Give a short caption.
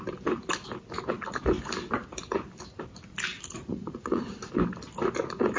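Chalk coated in clay paste being bitten and chewed.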